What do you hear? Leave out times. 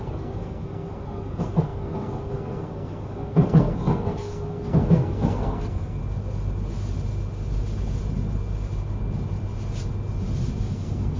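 Yamagata Shinkansen Tsubasa train running, heard inside a passenger car.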